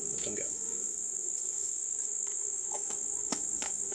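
Steady high-pitched chorus of crickets, an unbroken trill, with a light click about three and a half seconds in.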